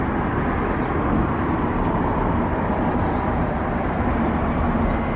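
Steady outdoor rumble and hiss of distant traffic and city noise, with no single sound standing out.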